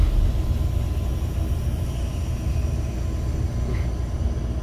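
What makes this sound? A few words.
train inverter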